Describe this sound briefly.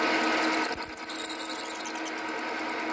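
Milling machine spindle running steadily with a 6 mm drill bit cutting into a round axle blank.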